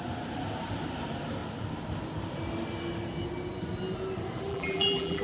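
Tokyo Metro 05 series subway train accelerating away from a station: steady rumble of the wheels and cars, with a traction motor whine that slowly rises in pitch from about halfway through and then climbs in a series of stepped jumps near the end.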